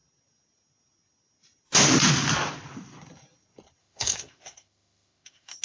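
A single shot from a Martini-Henry falling-block rifle firing a .577/450 cartridge, about one and a half seconds in: a loud crack that trails off over about a second and a half. Afterwards come several short metallic clicks and clinks as the breech lever is worked.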